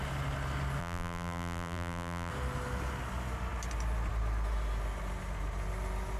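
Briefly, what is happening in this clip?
Tractor diesel engine running, heard from inside the cab while the front loader works, its low rumble rising and falling with load.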